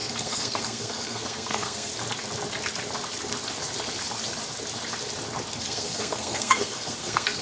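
Sugar syrup simmering in a wide aluminium tray around a syrup-soaked bread dessert on a gas burner: a soft, steady bubbling with many small scattered pops.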